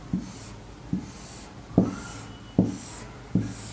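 Felt-tip marker drawing hatching lines on a whiteboard: five quick strokes, about one every 0.8 seconds. Each stroke is a light tap of the tip followed by a brief soft scratch.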